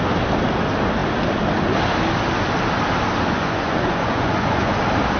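Steady outdoor city street ambience: an even wash of noise such as distant traffic, with no distinct events.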